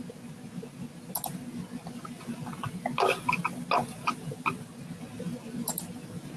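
A few faint computer mouse clicks, some in quick pairs, over near-silent room tone.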